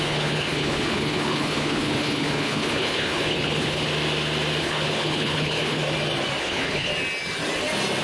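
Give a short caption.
Table saw with a rip blade running steadily, taking light passes of about half a millimetre off the edge of an ash blank to true it, in place of a thickness planer.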